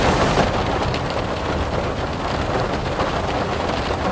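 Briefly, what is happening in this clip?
Heavy rain falling, a dense crackling hiss that starts abruptly.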